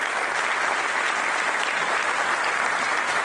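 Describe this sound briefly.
An audience in a hall applauding, a dense, steady clapping that holds at one level throughout.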